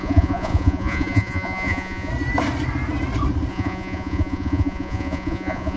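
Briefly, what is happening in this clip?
Motorcycle engine idling steadily, with people's voices talking over it now and then.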